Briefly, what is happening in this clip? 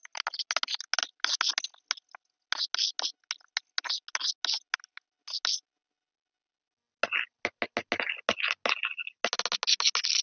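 Thick wet paint being squished and smeared together: a run of sticky clicks, squelches and scrapes.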